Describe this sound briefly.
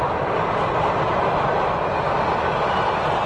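Covered hopper cars of a Canadian Pacific freight train rolling past on the rails: a steady rolling noise with occasional clicks of the wheels over the rail joints.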